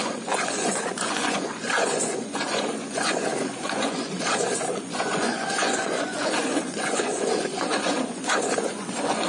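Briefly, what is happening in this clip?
Cow being milked by hand into a steel pail.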